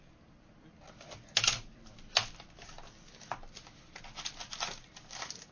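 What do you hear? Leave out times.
Plastic shrink wrap crinkling and tearing as a cardboard trading-card box is slit and opened: a run of irregular crackles and clicks.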